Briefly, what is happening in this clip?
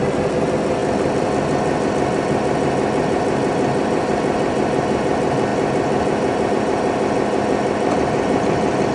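Narwal Freo base station washing the docked robot's mop pads: a steady motor hum with the spinning mops scrubbing, running on until the wash cycle finishes.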